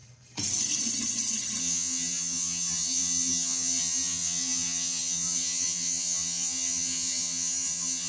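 American Standard Washbrook urinal, a 1.0 gallon-per-flush model, flushing: a rush of water starts suddenly about half a second in, runs steadily for about nine seconds, then stops.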